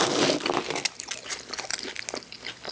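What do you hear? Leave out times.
A person biting and chewing crispy fried food (chicken nuggets and fries) close to the microphone.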